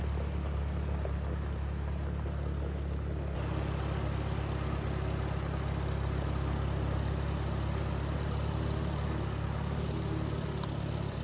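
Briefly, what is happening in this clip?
1954 Allis-Chalmers WD45 tractor engine running at low speed as the tractor is driven.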